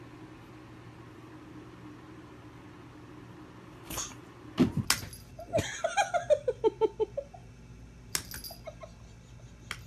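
A small electric device hums steadily, with a few sharp knocks and, about five and a half seconds in, a quick falling run of short vocal sounds.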